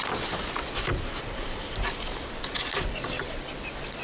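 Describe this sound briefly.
Pages of a service book on a lectern being turned and handled close to the microphone.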